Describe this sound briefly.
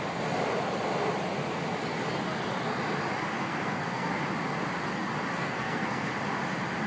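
Steady running noise inside the cabin of a JR West 521 series electric train, heard from the seats.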